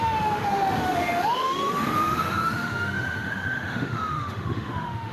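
An emergency vehicle's siren in a slow wail: the pitch falls for about a second and a half, climbs for a couple of seconds, then slowly falls again. A steady noisy background runs beneath it.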